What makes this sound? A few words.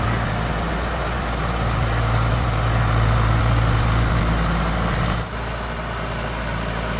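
tractor engine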